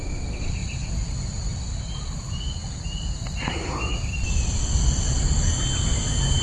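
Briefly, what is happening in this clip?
Steady chorus of insects holding several high, even tones.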